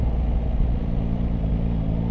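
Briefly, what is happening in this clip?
Yamaha Tracer 9 GT's three-cylinder engine running steadily at low road speed.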